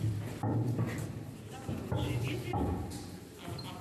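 Footsteps on stone flagstones as people walk: four low thuds, unevenly spaced, with voices murmuring in the background.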